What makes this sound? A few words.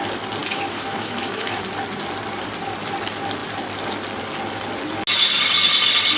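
frying oil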